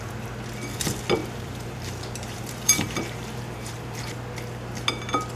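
Wooden chopsticks tossing sauced kelp noodles and shredded cabbage in a glass mixing bowl, with a handful of sharp clinks of the chopsticks against the glass over a steady low hum.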